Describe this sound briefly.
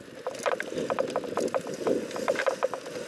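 Mountain bike ridden over a dirt trail.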